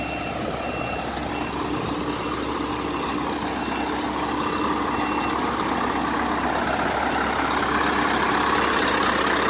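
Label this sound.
truck engine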